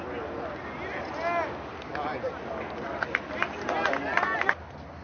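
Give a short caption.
Players and spectators calling out across the ballfield throughout.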